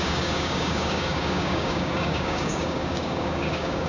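Scania N94UD East Lancs OmniDekka double-decker bus under way, heard from the upper deck: a steady engine drone and road noise with a constant low hum.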